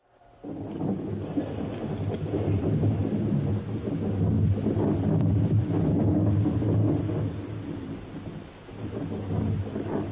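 A deep rolling rumble starts about half a second in, swells to its loudest in the middle and eases off near the end.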